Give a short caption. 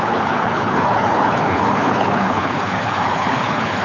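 A fast express passenger train passing through the station.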